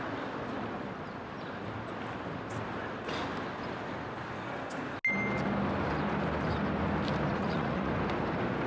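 Outdoor city ambience: steady traffic noise from nearby roads. About five seconds in it cuts abruptly to a louder stretch of the same kind of street noise, with a short high tone right after the cut.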